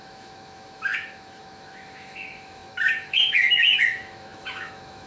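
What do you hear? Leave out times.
Red-whiskered bulbul singing short, bright whistled phrases.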